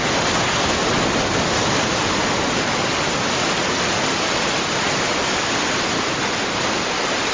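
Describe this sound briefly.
Sea surf breaking and washing up a sandy beach.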